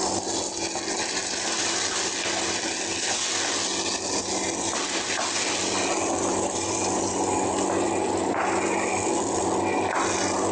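Blended tomato sizzling in a frying pan of sautéed garlic and onion, stirred with a wooden spatula that scrapes the pan, with a couple of light knocks near the end.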